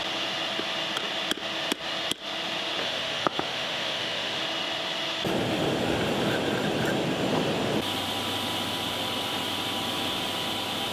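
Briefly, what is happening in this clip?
Hammer blows on a steel spearhead against an anvil: a quick run of about eight strikes.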